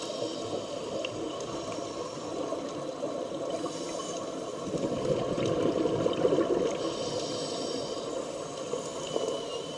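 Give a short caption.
Scuba regulator breathing underwater.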